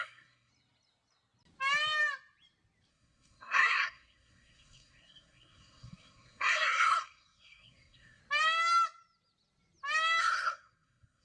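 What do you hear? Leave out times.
Male Indian peafowl (peacock) calling loudly.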